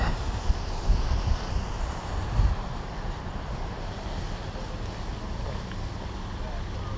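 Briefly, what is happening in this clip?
Road traffic, cars passing by, with wind buffeting the microphone as a low rumble.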